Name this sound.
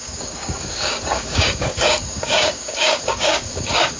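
wood scraper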